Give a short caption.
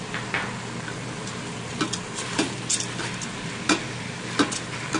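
Chicken and fried onions sizzling in hot oil in a stainless steel Instant Pot inner pot, while a spatula stirs them, clicking and scraping against the pot.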